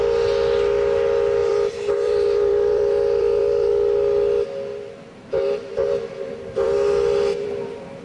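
Steam locomotive whistle on the 600 mm Pelion narrow-gauge railway: two long blasts with a brief break, then several short toots and a final short blast, over a steady hiss.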